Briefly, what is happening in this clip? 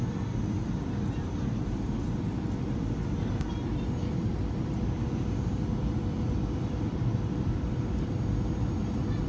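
Airliner cabin noise: the engines and rushing air make a steady low drone with a faint, even whine.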